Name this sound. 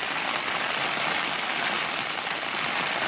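rain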